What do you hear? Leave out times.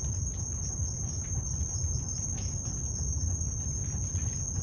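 Crickets trilling at night: a steady, unbroken high-pitched chorus, with a low rumble underneath.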